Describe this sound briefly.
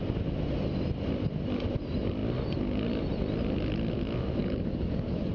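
Dirt bike engine running hard at speed, its revs repeatedly climbing and dropping back as the rider works the throttle and gears, heard from a helmet-mounted camera with wind and rough-ground rumble underneath.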